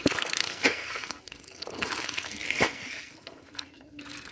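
Shallow muddy water splashing and sloshing as hands work through it, with three sharp louder splashes.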